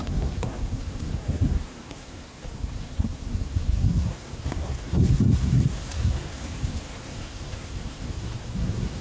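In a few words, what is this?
slingshot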